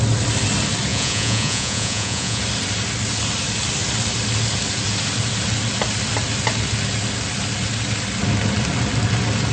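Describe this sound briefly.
Onion, chicken breast and egg sizzling in a nonstick wok while a spatula stirs them, over a steady low mechanical hum.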